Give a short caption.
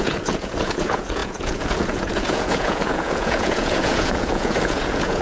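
Mountain bike riding down a rocky trail: tyres crunching over stones, with frequent knocks and rattles from the bike, and wind buffeting the microphone.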